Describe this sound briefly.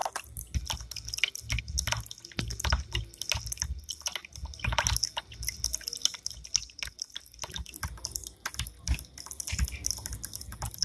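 Water from a bamboo spout trickling and splashing into a small tabletop fountain's basin and over a little bamboo water wheel: a steady run of irregular drips and splashes.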